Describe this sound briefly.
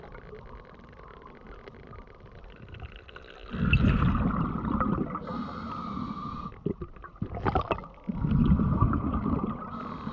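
Scuba breathing through a regulator underwater.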